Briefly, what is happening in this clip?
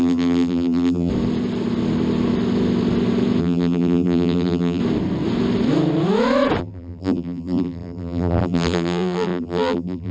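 A 7-inch FPV quadcopter's Cobra 2207 2300KV brushless motors spinning Gemfan 7038 props, heard from the onboard camera.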